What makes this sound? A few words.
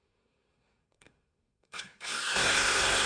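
cordless drill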